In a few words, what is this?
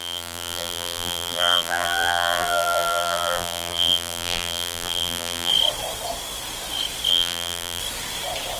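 rooster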